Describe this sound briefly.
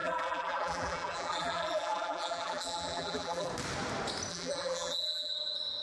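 A basketball bouncing on a hardwood gym floor during play, with players' voices calling out, echoing in a large hall.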